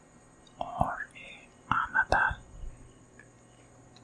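Close-miked, breathy male whispering, unintelligible, in two short bursts about one and two seconds in, with sharp wet mouth clicks inside them.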